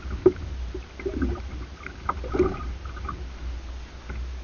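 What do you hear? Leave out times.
Small waves lapping and slapping against a sea kayak's hull over a steady low rumble, with scattered light knocks and clicks at irregular times.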